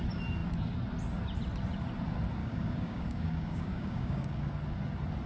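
Steady low rumble of outdoor background noise, with a few faint, short, high chirps over it.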